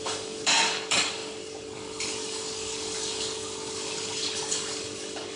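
Fish fillets frying gently in oil in a pan over low heat: a soft, steady sizzle under a constant hum. Two sharp clacks come about a second in.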